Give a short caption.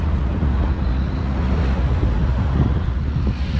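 Wind buffeting the microphone: a steady, loud low rumble with no clear events in it.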